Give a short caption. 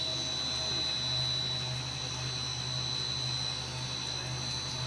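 Turbo Extruder DRX100H puffed-corn snack extruder running steadily: a constant high whine over a low motor hum.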